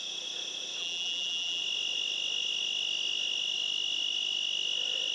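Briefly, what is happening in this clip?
A steady, high-pitched chorus of crickets.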